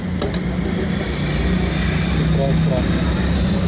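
A steady low hum with faint voices in the background and a light click about half a second in.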